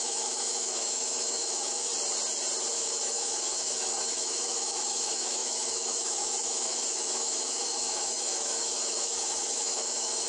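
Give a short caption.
Electric stand mixer running steadily at one speed, its dough hook kneading bread dough in a stainless steel bowl while the added flour works into the still-loose dough.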